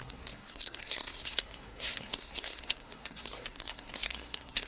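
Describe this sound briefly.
Adhesive tape being peeled and unwrapped from the outer coil of a small power transformer: a run of irregular crackling and tearing.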